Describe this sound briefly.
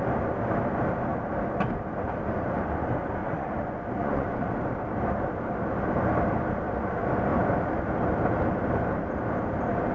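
Diesel engine of a three-axle Volvo FM truck running, with tyre and road noise, heard from inside the cab while cruising at a steady speed.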